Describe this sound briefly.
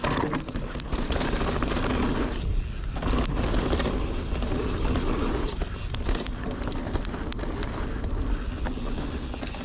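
Mountain bike being ridden over gravel and dirt trail: tyres rumbling and crunching, with the bike rattling and clicking over bumps and wind buffeting the microphone. A thin high whine comes and goes.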